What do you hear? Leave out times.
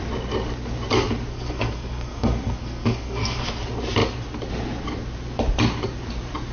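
Plastic Lego bricks clicking and snapping together as they are fitted by hand: irregular small clicks.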